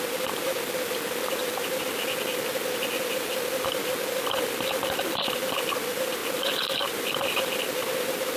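Audio from an underwater camera: a steady hum and hiss, with scattered sharp clicks and crackles that come in small flurries a little past halfway, the loudest about five and a half seconds in.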